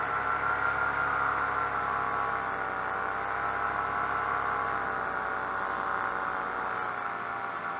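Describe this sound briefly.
Paramotor engine and propeller running steadily in flight at cruising throttle, the pitch wavering and dipping slightly a few times.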